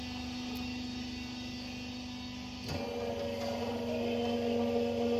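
Steady hum of a running machine, one low tone throughout, with higher tones joining and the sound growing louder after a click about two and a half seconds in.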